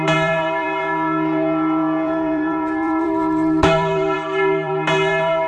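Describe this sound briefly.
Large bronze church bell swung full circle on its yoke in the Spanish volteo style.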